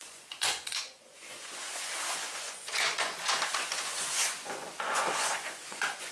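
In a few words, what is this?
handling noise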